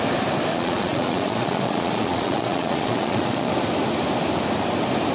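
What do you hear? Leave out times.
A shallow river rushing over a stony bed, a steady, even noise of running water.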